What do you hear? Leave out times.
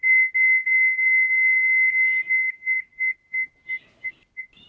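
Audio feedback on a live video call.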